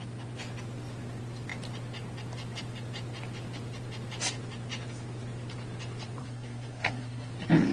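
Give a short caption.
Two Maltese puppies play-mouthing each other while lying on their backs on carpet: scattered small clicks and rustles, with a few short soft dog noises.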